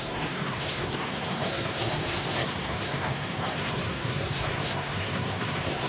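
Hands kneading flour and water into a soft dough in a steel bowl: faint rubbing and squishing with a few light taps, over a steady hiss.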